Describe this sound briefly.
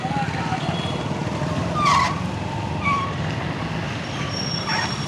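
Street traffic with motorcycles and cars passing and people's voices in the background. A short high beep.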